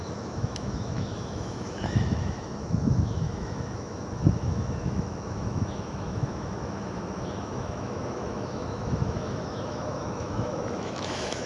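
Outdoor ambience with a steady faint high insect buzz, and a few soft low bumps in the first half.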